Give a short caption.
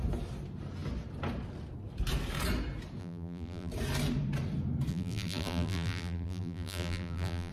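A cloth rubbing over freshly soldered copper supply pipes, with light handling knocks against the pipes.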